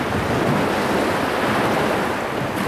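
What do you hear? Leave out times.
Sea waves breaking and washing on the shore.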